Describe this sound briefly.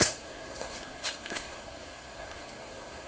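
Footsteps on a dirt and leaf-litter path, a few light crunches and ticks.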